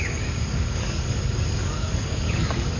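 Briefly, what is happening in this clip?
Forest ambience: a steady low rumble under a steady high insect-like hum, with scattered short high chirps.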